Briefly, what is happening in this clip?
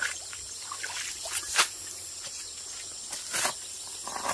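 Irregular knocks and scrapes of hand-digging in wet earth, with a steady faint high hiss behind.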